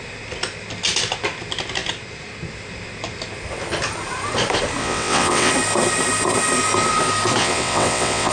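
A few taps on a computer keyboard. About three and a half seconds in, an electric DC gearmotor driving a robot wheel spins up with a rising whine that levels off into a steady high whine, with light clicks about three times a second.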